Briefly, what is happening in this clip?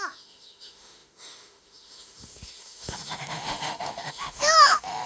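Domestic geese honking.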